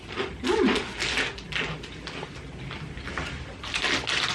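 Crisp packet crinkling and rustling as hands reach into it, with small crackles throughout and a louder rustle about four seconds in. A short hum of a voice comes under a second in.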